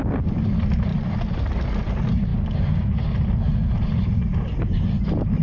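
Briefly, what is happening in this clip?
Wind buffeting the microphone as a mountain bike rolls fast down a dirt track, a steady low rumble.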